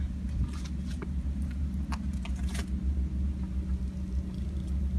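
Steady low rumble with a faint hum, with a few light crunches of gravel scattered through the first three seconds.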